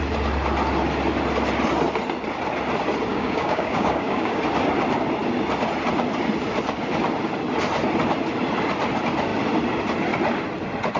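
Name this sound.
train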